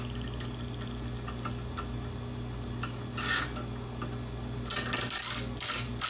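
Ratcheting tap handle clicking as a straight-flute tap is backed out of a freshly tapped hole in an engine block. Faint ticks at first, then, about four and a half seconds in, louder and harsher metallic strokes at about three a second.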